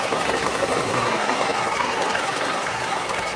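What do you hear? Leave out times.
Light two-blade helicopter running close by on and just above a runway, a steady engine-and-rotor drone.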